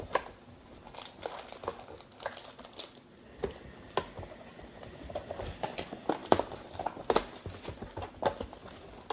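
Clear plastic shrink wrap being torn off a sealed trading-card box and crumpled in the hands: irregular crinkles and sharp snaps, loudest about six and seven seconds in. The cardboard box is handled as it is opened.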